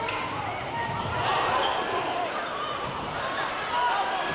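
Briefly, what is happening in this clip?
Basketball being dribbled on a hardwood gym floor during a game, over the steady voices and shouts of players and spectators.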